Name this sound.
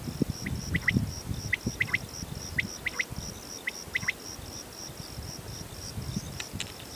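insect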